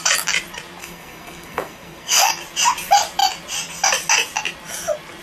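A young woman laughing in short bursts, starting right away and breaking out again several times from about two seconds in, over a faint steady hum.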